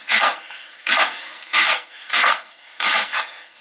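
Knife chopping leeks coarsely on a cutting board: about six crisp chops at a steady pace, the last two close together.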